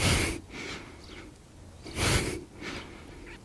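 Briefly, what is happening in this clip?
A man's faint breathing under exertion.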